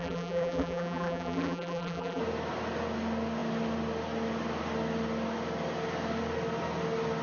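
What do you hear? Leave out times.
Bobcat S650 skid-steer loader's diesel engine running steadily as the machine drives about.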